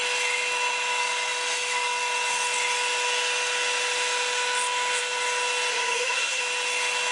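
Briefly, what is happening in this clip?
Electric belt sander, clamped upside down as a belt grinder, running at a steady speed with a constant whine and sanding hiss as a scythe blade's edge is ground on the rounded end of the belt with light pressure.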